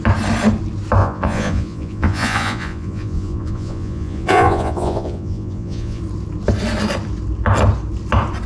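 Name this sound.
knife chopping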